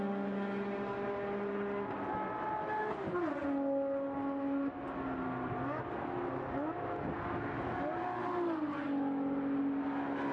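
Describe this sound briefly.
A steady stream of sports racing cars at full throttle, one after another, coming out of a chicane and passing close beneath. Each engine note holds.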